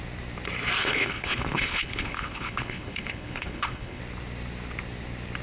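Footsteps crunching on loose gravel and stones, in a cluster of short crackles about half a second in and another near the end, over a steady hum.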